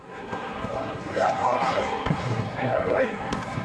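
Football players shouting and calling to each other on the pitch, with no crowd noise, and the ball struck twice with sharp thuds, about two and a quarter and three and a half seconds in.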